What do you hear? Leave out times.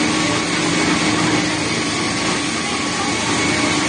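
Industrial sewing machines on a garment factory floor running together, a steady motor whir with a constant hum, among them an overlock machine stitching a knit waistband.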